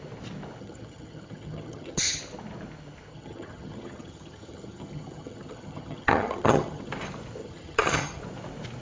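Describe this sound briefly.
HHO generator and its water bubbler running with a faint steady bubbling hiss.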